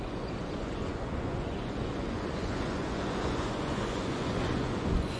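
Rough sea surf breaking and washing over rocks, a steady rushing noise, with wind buffeting the microphone.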